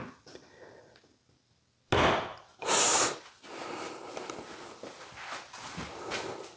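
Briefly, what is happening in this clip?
Wooden shims and clamps being set under a walnut slab.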